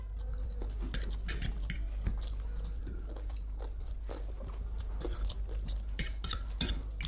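Metal forks clicking and scraping on plates while two people slurp and chew vegetable chowmein noodles, picked up close by a microphone lying on the table. A quick run of sharp clicks comes near the end.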